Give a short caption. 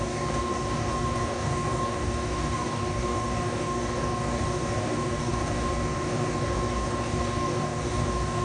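Electric tilt-head stand mixer running steadily, beating pound cake batter: a constant motor whine that holds one pitch throughout, over a steady hum.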